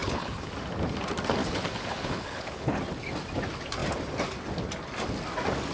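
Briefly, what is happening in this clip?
Sailing ship under way: a steady rush of wind and water with frequent short knocks scattered through it.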